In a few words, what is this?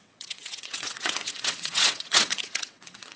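parchment paper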